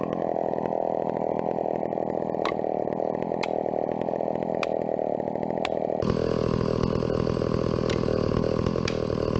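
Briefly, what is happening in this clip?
Vintage McCulloch two-stroke chainsaw running steadily.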